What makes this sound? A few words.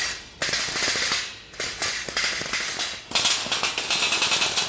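air hammer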